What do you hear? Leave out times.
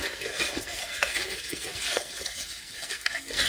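Rustling and small knocks of a hand rummaging in a fabric bag and pulling out a paperback book.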